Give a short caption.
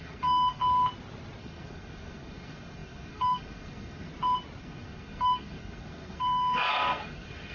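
Interval-timer app beeping a countdown.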